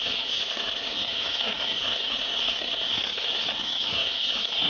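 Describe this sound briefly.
A ground fireworks fountain spraying sparks, giving a steady hiss with dense crackling.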